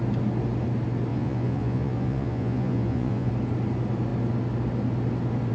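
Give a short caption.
A steady low mechanical hum with even background noise. There are a few faint ticks.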